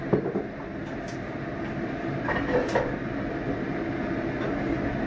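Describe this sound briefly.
A nonstick frying pan being handled and set on a gas hob: a handful of sharp metallic knocks and clanks over a steady low hum.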